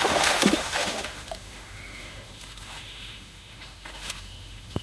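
Fish thrashing and splashing in shallow water inside a cast net as it is drawn ashore, loudest in the first second or so, then settling to quieter sloshing. Two sharp knocks near the end.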